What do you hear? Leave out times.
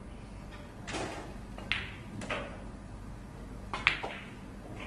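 Cue and pool balls clicking as a shot is played and the object ball is pocketed.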